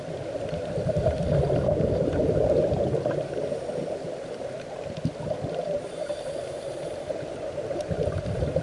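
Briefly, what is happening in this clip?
Underwater sound of scuba divers breathing through their regulators.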